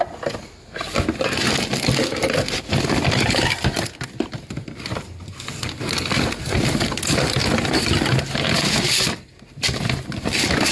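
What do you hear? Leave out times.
Handling noise from rummaging through bags, toys and plastic bags.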